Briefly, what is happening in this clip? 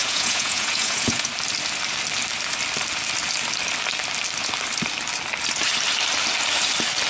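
Marinated chicken leg pieces deep-frying in hot vegetable oil and ghee in an aluminium kadai.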